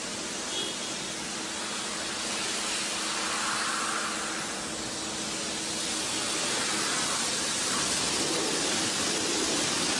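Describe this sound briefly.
Pressure-washer spray hissing loudly against a car's bodywork, swelling and easing as the jet moves.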